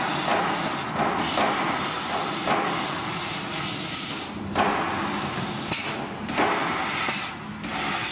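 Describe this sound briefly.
500W fiber laser cutting machine cutting 1 mm stainless steel sheet: a steady hiss from the cutting head, broken several times by short gaps where the cut stops.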